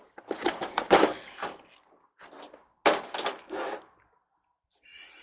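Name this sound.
handling knocks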